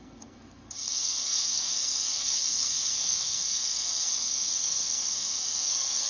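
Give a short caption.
Plasma cutter torch firing in three bursts of loud hiss.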